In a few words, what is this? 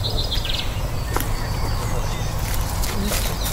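footsteps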